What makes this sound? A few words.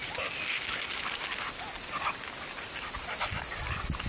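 dog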